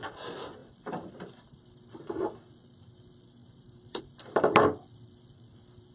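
Rustling and clicking of artificial flower stems being handled and pushed into a floral arrangement, in about five short bursts. The loudest burst, about four and a half seconds in, comes with sharp clicks.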